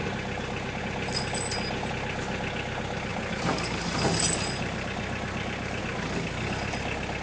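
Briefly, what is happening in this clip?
Kioti DK45 tractor's diesel engine idling steadily, with steel tire chains clinking and rattling now and then as they are pulled and straightened around the rear tire.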